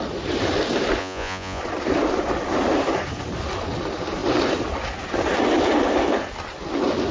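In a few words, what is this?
wind and snow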